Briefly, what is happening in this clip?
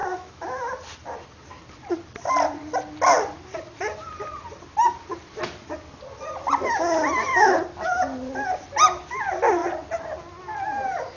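A litter of two-week-old hovawart puppies whimpering and squeaking, many short, wavering whines overlapping one another throughout, with a few sharp clicks among them.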